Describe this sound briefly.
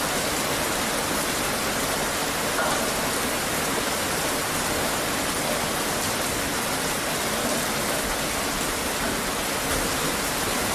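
Steady rain falling: an even hiss.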